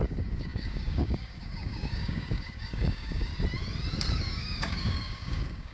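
Battery-powered ride-on toy Jeep driving over concrete: a continuous low rumble from its hard plastic wheels and electric drive motors, with a few jolts along the way.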